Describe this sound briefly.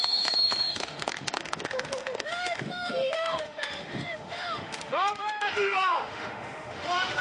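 Spectators and coaches shouting and cheering from the sideline of a youth football game.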